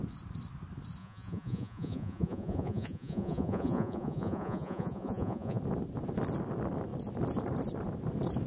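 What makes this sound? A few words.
cricket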